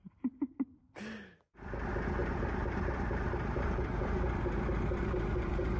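A Foden 6x6 army recovery truck's diesel engine idling steadily while warming up, with an even fine ticking running through it. It comes in suddenly about one and a half seconds in, after a few short faint sounds.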